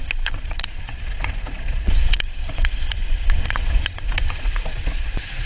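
Raindrops striking a handlebar-mounted action camera in irregular sharp ticks, over a steady low wind rumble on the microphone, as a motorcycle rides slowly through heavy rain.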